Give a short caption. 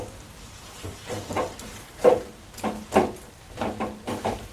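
Spatula stirring spiced masala frying in a pan: irregular scrapes and knocks of the spatula against the pan over a soft sizzle.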